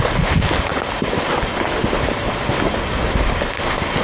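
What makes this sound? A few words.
footsteps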